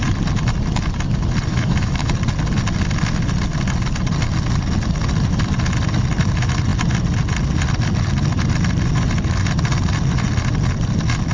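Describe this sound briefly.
Boeing 777-300ER's GE90-115B engines at takeoff thrust, heard from inside the cabin as a steady, loud low rumble mixed with airflow noise through liftoff and the initial climb.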